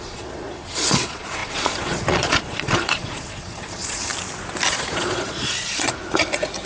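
Hands digging through dry soil to pull up potatoes: faint scraping and crumbling of earth and rustling of dry stalks, with a few sharp clicks and knocks scattered through.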